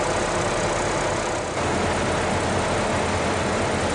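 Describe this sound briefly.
A river ferry's diesel engine running loud and steady, heard close up in the engine room beside its exposed valve gear and turning shaft.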